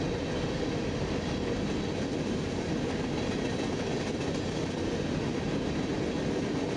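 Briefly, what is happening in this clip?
Freight cars of a passing CSX train rolling by, their steel wheels on the rails making a steady rumble and clatter.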